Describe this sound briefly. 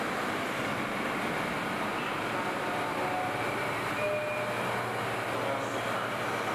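R179 subway train standing at the platform with its doors open, its running equipment giving a steady hum in an echoing station.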